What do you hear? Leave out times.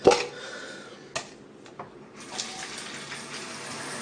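Chrome bathroom tap worked by hand.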